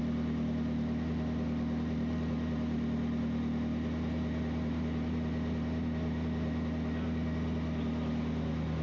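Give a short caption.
Car engine idling steadily.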